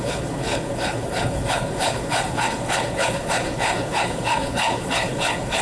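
A man panting hard and fast, about three breaths a second, under the strain of a hard leg-press set near muscular failure. The panting starts about half a second in and keeps up.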